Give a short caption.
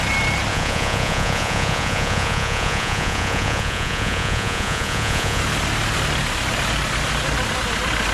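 Old jeep engines running as the vehicles drive through a shallow flooded stream crossing.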